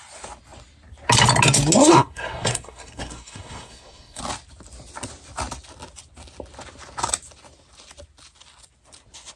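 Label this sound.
hammer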